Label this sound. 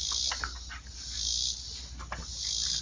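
insects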